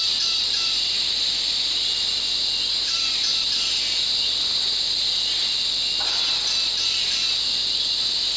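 Steady high-pitched chorus of insects, with short runs of quick chirps near the start and again about three seconds in.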